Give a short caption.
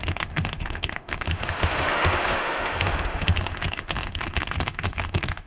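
Continuous fast typing on a 65% mechanical keyboard fitted with GMK Red Samurai keycaps.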